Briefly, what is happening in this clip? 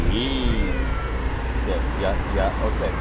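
Two stray tabby cats yowling at each other in a standoff.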